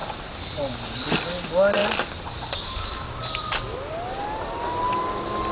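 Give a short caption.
Electric fish-shocker (a PDC 8 FET inverter) switched on.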